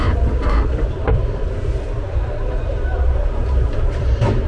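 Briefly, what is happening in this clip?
Fold-down washbasin in a campervan washroom being swung down from its wall cabinet.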